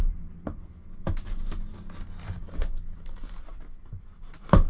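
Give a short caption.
Cardboard shipping case being opened by hand: tape and cardboard tearing, flaps rustling and crinkling.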